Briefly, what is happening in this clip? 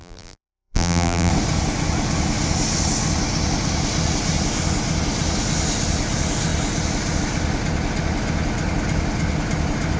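GWR Manor class steam locomotives at a station platform: a loud steady hiss of steam over a low rumble.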